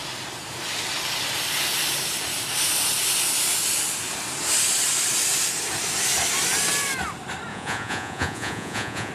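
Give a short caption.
Miniature-gauge steam locomotive modelled on a rebuilt Bulleid 'Merchant Navy' 4-6-2, pulling away with steam hissing loudly in long surges.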